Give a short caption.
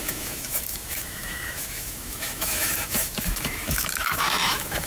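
Hands handling a paper die cut and cardstock on a stamping platform: faint rustling and scraping of paper.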